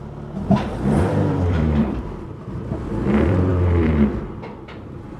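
Ferrari engine in an Alfa Romeo 105 coupé given two short throttle blips, the pitch rising and falling each time, as the car is inched up the ramps onto a trailer. A sharp knock comes at the start of the first blip.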